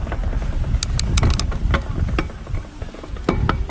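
Mountain bike riding down a rough bike-park trail: wind rumbling on the microphone, tyres rolling over dirt and rocks, and a string of sharp clicks and rattles from the bike over bumps, easing off near the end.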